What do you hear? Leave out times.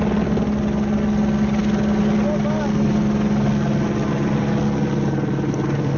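Steady motor drone from the vehicles accompanying a passing bicycle race.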